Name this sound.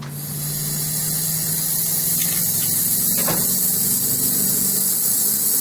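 snake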